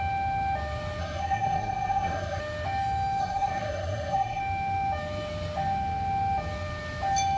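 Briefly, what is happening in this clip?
Railway level-crossing warning alarm sounding a two-tone high-low chime over and over, with a steady low rumble of road traffic underneath.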